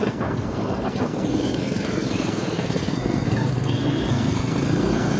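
Yamaha FZ 250 single-cylinder motorcycle engine running under way at low speed, its note rising near the end as the rider accelerates.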